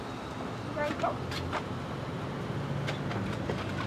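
Steady low hum of an idling SUV and outdoor background noise, with a brief voice about a second in and a couple of faint clicks.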